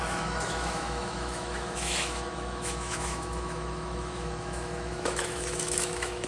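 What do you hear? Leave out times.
Snap-on YA5550 plasma arc cutter switched on and idling, not yet cutting: a steady electrical hum with a faint whirring haze.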